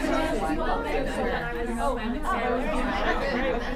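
Chatter of a roomful of people talking at once, many overlapping voices with no one voice standing out.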